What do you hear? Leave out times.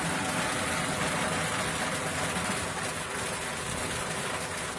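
A motor running steadily.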